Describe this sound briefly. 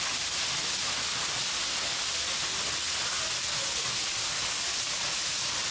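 Artificial rock waterfall, water falling in thin streams and splashing steadily into the pool beneath it.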